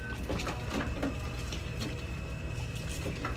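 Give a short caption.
Indoor room tone: a steady low hum with faint steady tones above it, broken by scattered small clicks and taps.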